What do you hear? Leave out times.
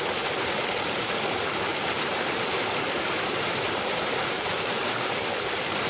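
Waterfall and river water rushing over rocks: a steady, unbroken roar of flowing water.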